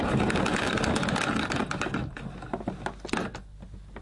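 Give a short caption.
A Hoover Sensotronic 1000 cylinder vacuum's motor is switched off and runs down, its hum falling in pitch and fading.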